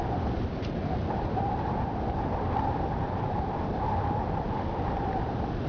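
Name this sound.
rumble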